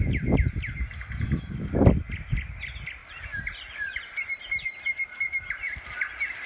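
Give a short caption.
Several small birds chirping and singing continuously in quick, repeated trills.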